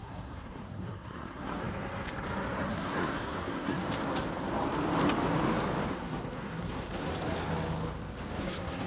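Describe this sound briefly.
Road traffic: motor vehicles running past on a busy road, with tyre noise and a low engine hum.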